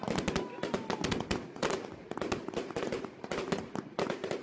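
Brocade Blaster fireworks cake firing shot after shot: a fast string of launch thumps and aerial bursts, several a second, over a steady crackle.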